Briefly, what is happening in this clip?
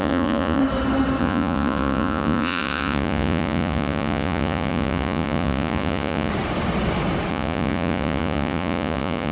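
Freight train running past, its diesel locomotives and rolling tank cars heard from inside a moving car over road and engine noise.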